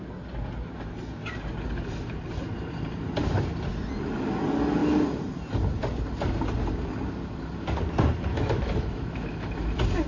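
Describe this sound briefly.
Mack LEU garbage truck with a McNeilus Atlantic body running.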